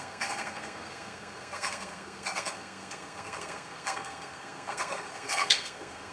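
Pen scratching on paper in short groups of strokes as a letter is written by hand, with one sharper tap near the end.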